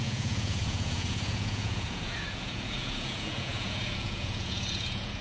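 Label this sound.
vehicle engine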